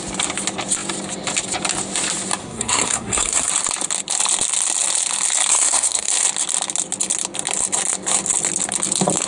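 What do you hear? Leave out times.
Plastic packaging of a LEGO set being handled and opened.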